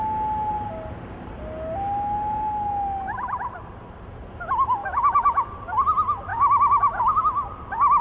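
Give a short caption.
A bird calling: two long whistled notes.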